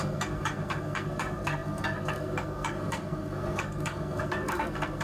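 Metal spatula tapping and scraping against the inside of a glass beaker as it stirs and breaks up a white crystalline powder, in quick repeated clicks about five a second. Under it runs a steady low hum, the fume hood's extraction fan.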